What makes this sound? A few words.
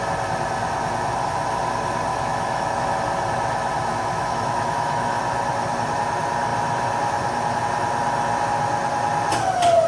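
drill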